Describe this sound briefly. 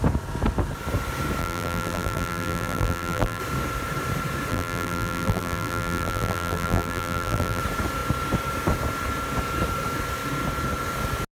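Outboard-powered boat running at speed, with wind buffeting the microphone and a steady high whine through it.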